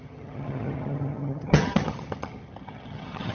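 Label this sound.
fireworks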